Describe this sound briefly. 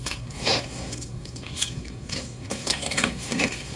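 A person eating a banana close to the microphone.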